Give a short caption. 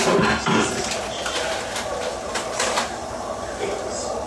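Kitchen clatter.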